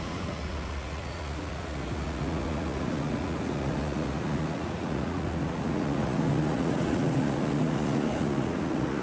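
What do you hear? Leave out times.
Steady rumble of city road traffic mixed with an MTR Kwun Tong Line M-Train on the elevated track above.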